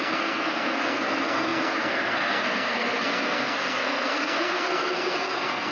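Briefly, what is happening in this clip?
Drift car's engine revving up and down again and again as it slides through the corners, with its tyres screeching throughout.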